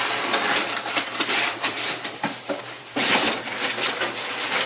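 Crumpled brown packing paper rustling and crinkling as hands dig through a cardboard box, with a few light knocks. The rustling grows louder about three seconds in.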